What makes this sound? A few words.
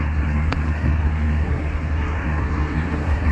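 background rumble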